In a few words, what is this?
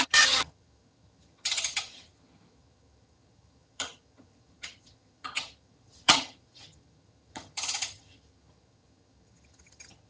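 cordless drill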